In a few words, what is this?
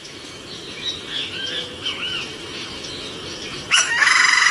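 woodpecker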